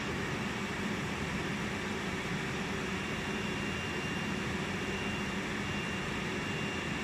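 A steam shrink tunnel and hot-air dryer running: a steady, loud rush of blown air from their fans, with a constant thin high whine over it and a low hum beneath.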